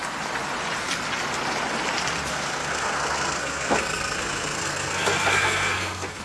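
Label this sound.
car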